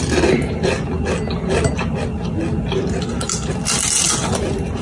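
Small clinks, rustles and crackles of fingers picking crispy fried chicken-intestine pieces out of a glass bowl, with a louder cluster of crackles about three and a half seconds in.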